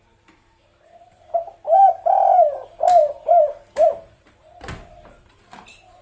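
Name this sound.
dove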